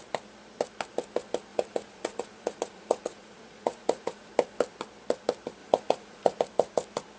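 Stencil brush pouncing paint through a stencil onto a fabric towel on a table: quick light taps, about four or five half a second in short runs, with a brief pause near the middle.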